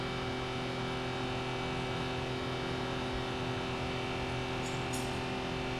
Osaka, Tennōji, Shitaderamachi - garage activity
近畿 (Kinki Region), 日本 (Japan), 31 March 2013